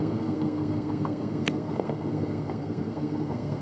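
Tow boat's engine running steadily at idle as the boat creeps away from the dock, taking up the slack in the ski rope. A single brief click about one and a half seconds in.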